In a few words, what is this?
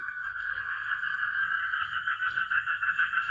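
frog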